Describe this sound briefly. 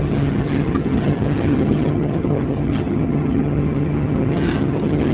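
Sport-fishing boat's engine running steadily with a constant low hum, and hissing noise swelling briefly a few times over it.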